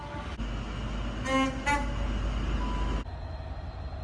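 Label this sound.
train horn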